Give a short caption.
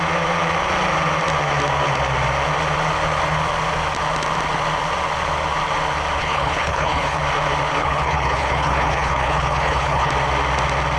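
Electric motors and propellers of a radio-controlled aircraft carrying the camera, a steady whine made of several tones that shift in pitch a few times.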